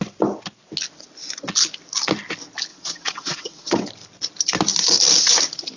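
Kitchen knife cutting through a raw onion on a cutting board: a run of irregular, crisp cuts and taps, with a longer, louder stretch of cutting about four and a half seconds in.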